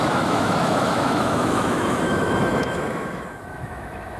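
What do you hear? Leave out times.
High-speed electric trains running past at speed.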